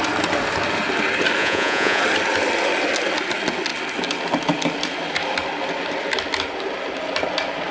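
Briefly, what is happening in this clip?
Model railway train, the tank locomotive 5500 hauling milk tank wagons, running along the layout track.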